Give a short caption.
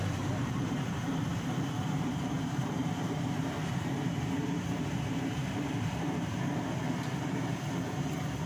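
Hand-held gas blowtorch running with a steady rushing noise as it singes the hair off a goat carcass.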